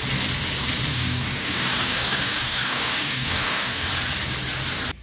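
High-pressure water hose spraying onto a fish and a plastic cutting board as the fish is washed: a loud, steady hiss that cuts off suddenly near the end.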